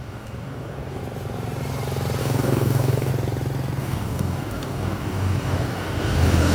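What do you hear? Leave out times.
Heavy knife chopping into a palm fruit's husk.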